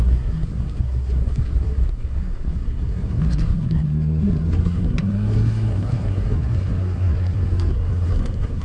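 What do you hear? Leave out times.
Car engine heard from inside the cabin while driving on a snowy road: a steady low drone.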